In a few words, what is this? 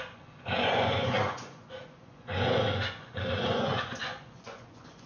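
dog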